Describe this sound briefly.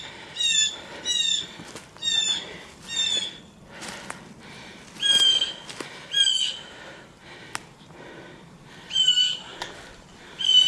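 Squirrel bark calls.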